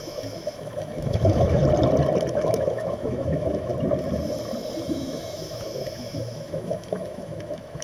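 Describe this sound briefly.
Scuba diver breathing through a regulator underwater. A thin hiss on each inhale alternates with four louder rushes of exhaled bubbles.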